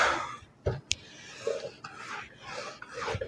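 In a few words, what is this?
whiteboard eraser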